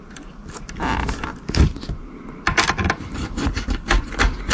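Screwdriver working the screw of a terminal block on a 240 V-to-12 V converter, clamping the neutral wire in: light scraping and handling, one sharp click about two seconds in, then a quick run of small clicks over the second half.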